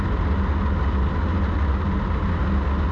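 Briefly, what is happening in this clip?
Light aircraft's engine and propeller running steadily in cruise flight, with airflow rushing past the microphone mounted outside the plane. The drone holds an even pitch and level throughout.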